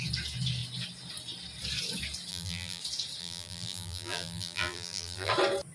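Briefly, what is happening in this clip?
Cooking oil poured from a bottle into an empty granite-coated cooking pot, a steady trickling pour with a few short knocks, over a low hum.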